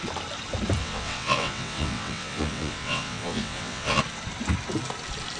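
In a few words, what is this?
water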